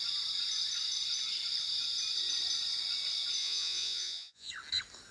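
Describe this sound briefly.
Wild nature ambience in several spliced segments.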